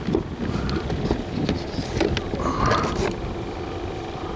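A few sharp knocks and clunks on the fishing kayak, the loudest about a third of a second in, as the rod, reel and gear are handled, over steady wind and water noise.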